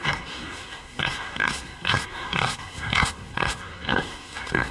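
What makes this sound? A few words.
cat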